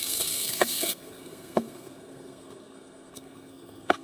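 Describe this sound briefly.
A run of cooking sounds: garlic sizzling in oil in a frying pan, with a wooden spatula scraping and tapping the pan, alternating with a kitchen knife chopping quickly on a cutting board and slicing a tomato.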